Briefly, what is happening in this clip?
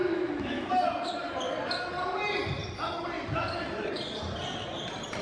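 Basketball dribbling and bouncing on a gym's hardwood court, mixed with shouting voices of players and spectators, echoing in a large hall.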